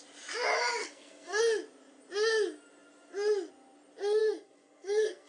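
A toddler vocalizing in a string of short, loud calls that each rise and fall in pitch, about one a second, seven in all.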